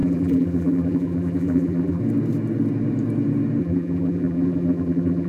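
Steady low mechanical hum and rumble of room background, level throughout with no rise or fall.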